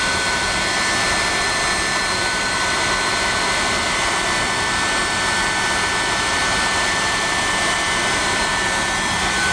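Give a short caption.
Westinghouse J34 turbojet running steadily on a test stand.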